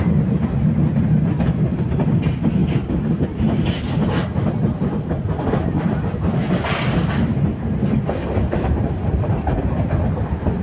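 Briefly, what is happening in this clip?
A heritage train running, heard from aboard: a steady rumble with the wheels clattering over the rails.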